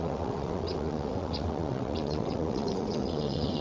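Steady background noise with a low hum, broken by a few faint, short high chirps and a faint high tone near the end.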